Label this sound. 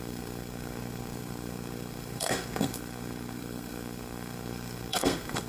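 plastic parts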